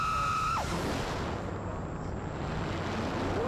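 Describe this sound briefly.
FPV freestyle quadcopter's motors and propellers whining.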